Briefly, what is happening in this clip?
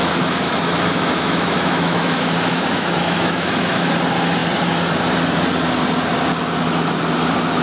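A Cessna 172SP's four-cylinder Lycoming engine and propeller running steadily in cruise flight, heard inside the cabin as a constant low drone over an even rush of air and engine noise.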